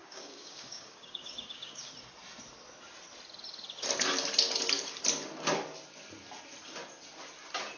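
Water running from a kitchen tap into the sink, splashing and breaking up, starting about four seconds in. Faint bird chirps come before it.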